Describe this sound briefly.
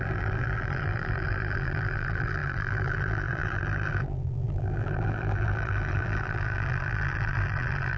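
Sound-equipped Bowser Baldwin AS616 diesel locomotive model playing a steady diesel engine drone as it moves an ore train.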